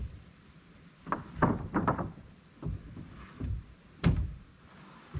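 Freshly milled wooden boards knocking and clattering as they are pulled from a pickup bed and dropped onto a stack: a quick run of several knocks around two seconds in, then single knocks, the loudest a little after four seconds in.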